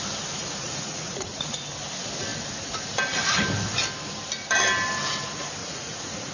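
Coconut oil sizzling steadily around frying aalanga balls (rice-flour and coconut) in a wok as they are lifted out with a perforated metal skimmer. A few short scrapes of the skimmer against the pan.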